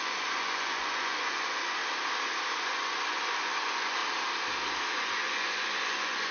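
Pressure washer running, its jet spraying on brick paving tiles with a steady hiss.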